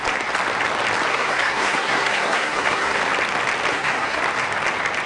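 An audience applauding loudly, a dense, steady clatter of many hands clapping.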